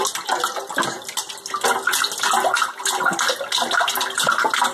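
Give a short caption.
Bathwater splashing in a kitchen sink as a baby slaps the water with his hands, in quick, irregular slaps.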